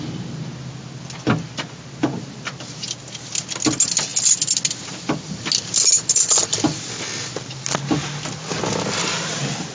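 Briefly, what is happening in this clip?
A bird pecking at a car's side mirror.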